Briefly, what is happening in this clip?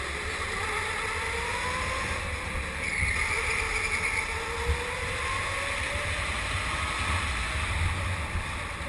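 Onboard an electric indoor go-kart: the motor's whine rises and falls in pitch with speed over a low rumble, broken by tyre squeals in the corners.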